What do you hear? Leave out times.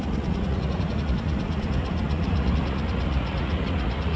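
Steady low rumble of an Airbus A320's jet engines at low taxi power.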